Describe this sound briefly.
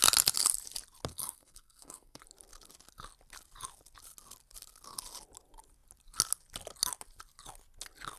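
Close-up crunching and chewing of crisp cassava chips: sharp cracking bites in clusters.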